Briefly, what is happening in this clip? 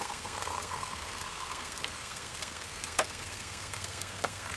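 Steady patter of rain, with hot water poured from a small stainless pot into a mug.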